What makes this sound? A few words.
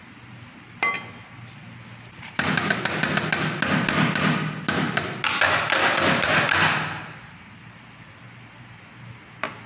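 chocolate mold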